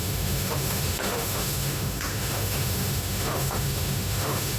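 Onions, green chilli and ginger-garlic paste sizzling in oil in a steel kadai as chopped tomato is tipped in. A metal ladle stirs and scrapes the pan, with a few short clinks, the clearest about a second and two seconds in.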